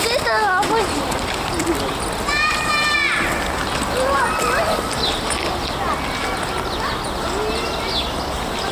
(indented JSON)
{
  "title": "yard, Lasnamae, evening",
  "date": "2011-04-20 18:15:00",
  "description": "yard, evening, kids",
  "latitude": "59.44",
  "longitude": "24.87",
  "altitude": "47",
  "timezone": "Europe/Tallinn"
}